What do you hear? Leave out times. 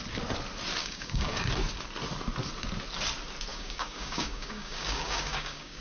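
Irregular footsteps crunching and crackling over debris and undergrowth, with scattered knocks and low thuds.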